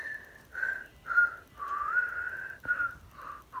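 Someone whistling a short run of about six clear notes, mostly stepping downward, with a longer note near the middle that slides up in pitch.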